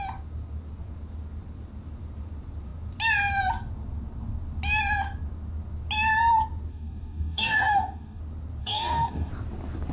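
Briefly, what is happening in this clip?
Kitten meowing over and over, more than a dozen loud high calls, some short and some drawn out.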